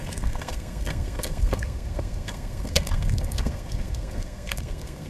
Šlavantai, Lithuania - Water under tree roots by the lakeside
Tiny waves crashing against tree roots on the shore of lake Šlavantas. Recorded with Olympus LS-10.